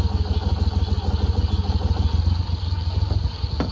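Go-Devil boat's mud motor running steadily with a low, rapidly pulsing engine rumble. A short knock sounds about three and a half seconds in.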